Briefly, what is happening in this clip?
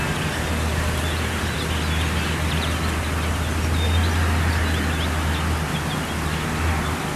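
Outdoor spring ambience: wind washing through the trees over a low, steady hum.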